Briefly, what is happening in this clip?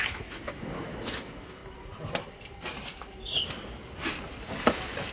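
Monkeys scuffling and scrambling about on concrete: scattered light taps and scuffs of hands and feet.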